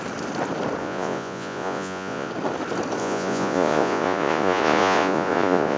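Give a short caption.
Downhill mountain bike rolling fast down a gravel track: steady tyre noise over loose stones with scattered clicks and rattles of the bike, mixed with wind rush.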